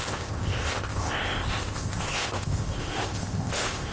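Footsteps crunching through a thick layer of dry fallen leaves at a walking pace, about one or two steps a second.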